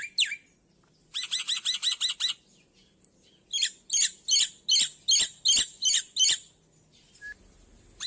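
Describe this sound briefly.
Black-winged myna singing.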